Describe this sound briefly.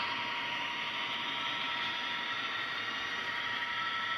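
HO scale model freight train of double-stack container cars rolling past on the track.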